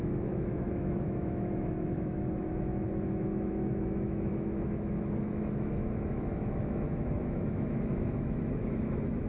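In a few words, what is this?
car engine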